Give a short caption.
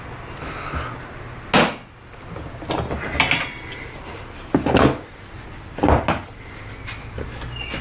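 Sharp metal clicks and knocks from water pump pliers and an open-end spanner working a car windscreen wiper arm loose from its spindle. About half a dozen loud clicks come among lighter ticks and scrapes.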